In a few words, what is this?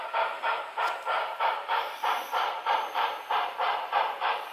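model locomotive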